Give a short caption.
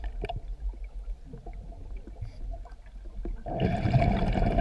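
A scuba diver breathing through a regulator underwater.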